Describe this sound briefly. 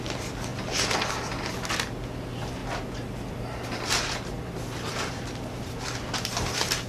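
Pages of a Bible being leafed through: irregular paper rustles and flicks as the pages are turned one after another, over a steady low hum.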